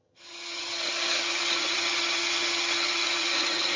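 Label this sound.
blender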